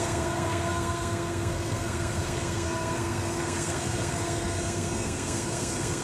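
Double-stack intermodal freight cars of a BNSF train rolling past on the track, a steady rumble of wheels on rail. Thin, steady squealing tones from the wheels ride over it and fade away over the last few seconds.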